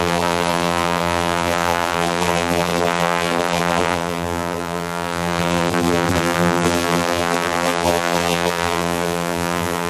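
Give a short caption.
Surf on a sandy beach: waves washing in and falling back in slow surges, four or so.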